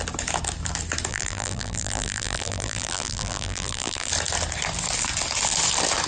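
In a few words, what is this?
cellophane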